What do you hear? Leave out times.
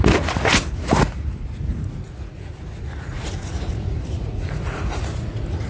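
Crunching and rustling of potting soil being pressed around a strawberry plant's roots by rubber-gloved fingers.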